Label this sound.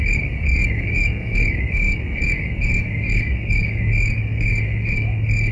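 cricket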